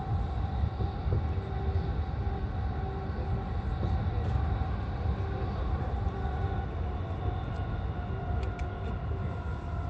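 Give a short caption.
E235-1000 series electric train running, heard from inside the front car: a steady low rumble of wheels on rail under several level whining tones.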